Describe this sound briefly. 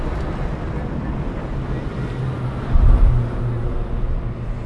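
Steady low rumble of distant jet aircraft engines running at the airfield.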